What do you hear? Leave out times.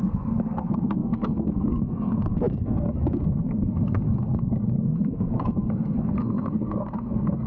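Underwater sound of a pool during an underwater hockey game, heard from a submerged camera: a dense, steady low rumble with gurgling and wavering tones, and many scattered sharp clicks and knocks.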